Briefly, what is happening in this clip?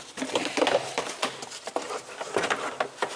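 Panels being handled and pulled off a Polaris RZR UTV: scattered knocks, clatters and rustling of plastic and metal.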